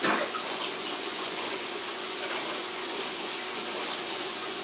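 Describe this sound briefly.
Aquarium filter running with a steady hum and water trickle.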